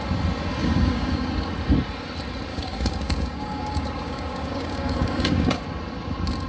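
Wind rumbling and buffeting on a smartphone microphone while riding a bicycle through street traffic, with a few sharp clicks.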